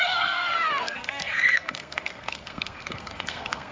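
Several high-pitched voices shouting excitedly over one another for about a second and a half as a shot goes in at the goal. Scattered sharp clicks and knocks follow.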